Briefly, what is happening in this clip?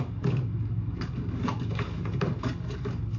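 Small toiletry bottles and containers knocking and clattering as a drawer of face products is rummaged through: a quick, irregular run of sharp clicks and knocks over a steady low hum.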